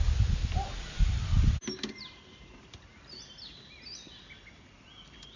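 Loud low rumble of wind buffeting the microphone for about two seconds, cut off abruptly. After that it is quiet, with small birds chirping several times.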